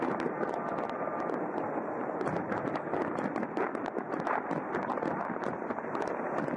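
Aerial fireworks shells bursting and crackling: a rapid, irregular string of sharp pops, several a second, over a continuous dense din.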